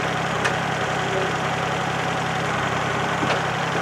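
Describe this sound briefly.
Kubota tractor's diesel engine idling steadily, with a few short clunks.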